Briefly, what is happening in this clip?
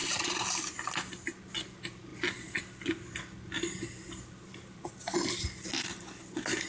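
Close-up chewing of microwaved cornstarch chunks: a run of sharp, crisp crunches broken by several longer stretches of dense grinding crunch.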